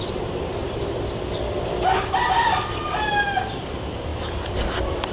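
A rooster crows once, about two seconds in, in several linked parts with a slightly falling last note lasting under two seconds, over steady outdoor background noise.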